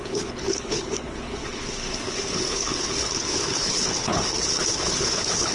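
Maraschino cherries shaken in confectioners' sugar in a metal bowl, coating them: light taps at first, then a steady rolling hiss of the sugar-covered cherries, with a few sharp knocks near the end.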